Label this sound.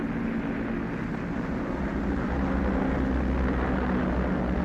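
aircraft engine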